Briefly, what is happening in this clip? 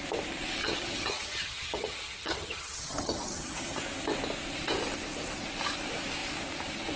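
Oil sizzling steadily in a steel wok as chicken, crushed garlic and bird's-eye chillies are stir-fried, with a metal wok spatula scraping and clacking against the pan at irregular intervals. This is the stage of sautéing the garlic until it turns fragrant.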